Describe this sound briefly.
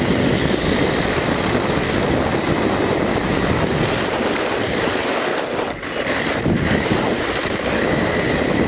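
Radio-controlled truck driving fast over asphalt, heard from a camera mounted on it: a loud, steady rush of motor, tyre and wind noise.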